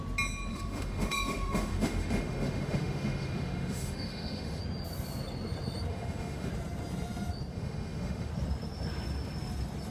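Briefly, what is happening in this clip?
Passenger train rolling past with rumble, clickety-clack and high wheel squeal from the coaches.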